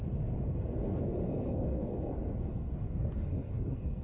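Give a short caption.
Wind rushing over a camera microphone in flight under a tandem paraglider.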